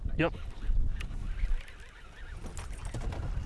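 Low wind rumble on the microphone in an open boat on a lake, with one short spoken "yep" about half a second in.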